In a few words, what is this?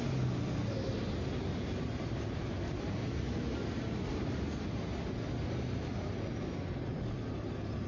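bus engine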